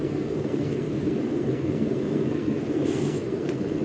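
Steady low rumbling background noise with no speech, with a brief rustle about three seconds in.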